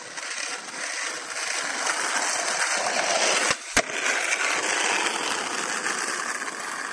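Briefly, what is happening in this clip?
Skateboard wheels rolling on rough asphalt, growing louder as the board approaches.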